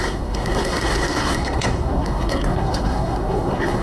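Sewing machine stitching slowly and faintly as bias binding is eased round a neckline curve, then stopping. A sharp click a little under two seconds in, followed by a few lighter clicks as the work is handled.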